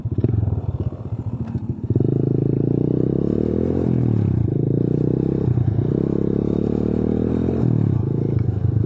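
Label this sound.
motorcycle engine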